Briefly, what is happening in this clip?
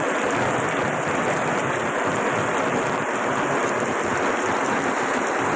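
Heavy rain pouring onto a flooded road: a loud, steady, even hiss of downpour splashing into standing water.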